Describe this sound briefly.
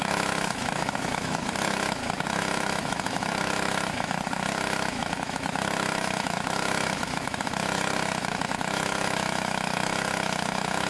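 Briggs & Stratton Animal single-cylinder four-stroke kart engine running on track, heard from onboard.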